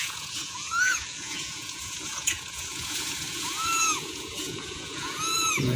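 Rhesus macaques giving short arched coo calls, each rising and falling, three times over a steady background hiss. A low steady hum comes in about five and a half seconds in.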